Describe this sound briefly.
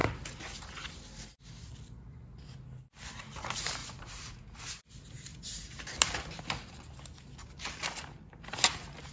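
Paper notebook pages being handled and turned, rustling and scraping, with a few sharp clicks.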